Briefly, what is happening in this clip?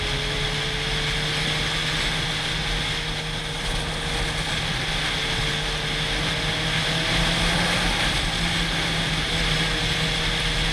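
Sport motorcycles cruising at steady road speed, the engines' note holding level with a few slight shifts in pitch, under heavy wind rush on a helmet-mounted camera.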